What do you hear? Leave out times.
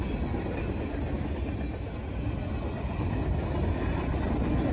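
Freight cars of a passing train rolling by close: a steady loud rumble of steel wheels with clickety-clack over the rail joints.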